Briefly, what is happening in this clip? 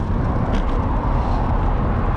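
Wind buffeting the microphone of a camera riding along on a moving bicycle, over steady road-traffic noise.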